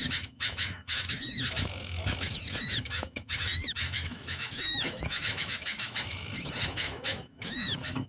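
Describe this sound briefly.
Bird-lure recording of several small garden birds calling at once, among them the agitated calls of sooty-headed bulbuls and prinia calls. The calls are many quick, high, arched chirps in close overlapping series.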